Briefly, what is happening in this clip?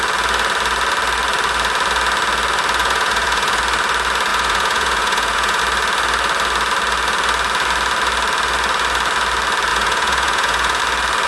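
Super 8 film projector running during transfer.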